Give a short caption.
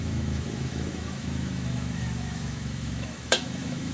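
A metal spatula stirring diced meat in a metal wok.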